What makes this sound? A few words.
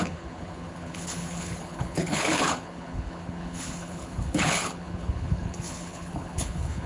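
sand sieve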